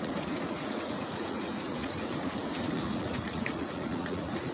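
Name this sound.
wind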